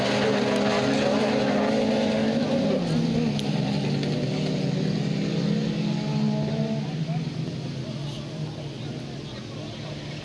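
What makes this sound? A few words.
race car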